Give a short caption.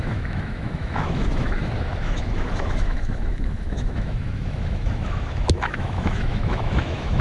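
Wind buffeting the microphone of a camera on a mountain bike riding downhill on a dirt forest trail, a steady low rumble of air and tyres on the ground. Scattered sharp knocks and rattles from the bike over bumps.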